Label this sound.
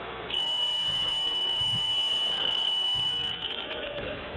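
buzzer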